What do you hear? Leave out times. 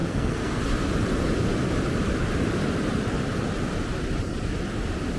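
Surf breaking and washing up the sand, a steady rushing hiss, with wind buffeting the microphone.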